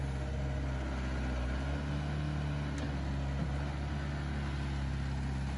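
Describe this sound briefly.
Case 1845C skid steer's four-cylinder 4BT Cummins diesel running steadily at working speed as the machine drives and carries a loaded bucket, with small changes in engine note as it works.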